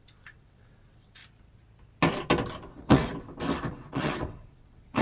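A nut being tightened with a hand tool onto a battery cable lug at a bus bar. A few light clicks come first, then, about two seconds in, a run of about seven short rasping strokes as it is turned down tight.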